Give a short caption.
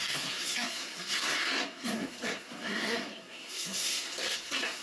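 Irregular knocks, clatter and scraping as a steel beam is lifted and shifted into place among steel props.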